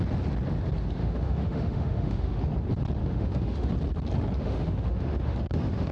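Gale-force storm wind buffeting the microphone in a steady low rumble, over the rush of large storm waves breaking over a rock flood wall and sheets of seawater pouring down its face.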